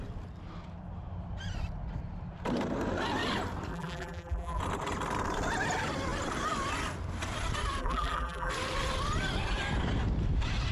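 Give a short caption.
A motor whining, its pitch rising and falling again and again over a steady low rumble.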